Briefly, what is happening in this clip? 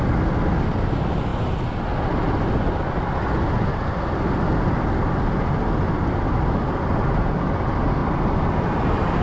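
Stock V6 2015 Chevrolet Camaro driving at speed, heard inside the cabin: a steady, dense blend of engine, tyre and wind noise.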